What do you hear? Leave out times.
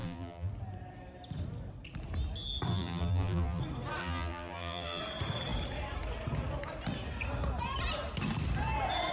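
A volleyball being struck during a rally on an indoor court: several sharp slaps of hands or arms on the ball.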